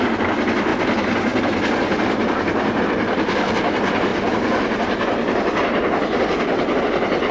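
The steam locomotive Flying Scotsman, an LNER A3 Pacific, hauling its train of coaches past at speed: a steady, dense running noise that holds without a break.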